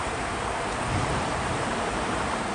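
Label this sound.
creek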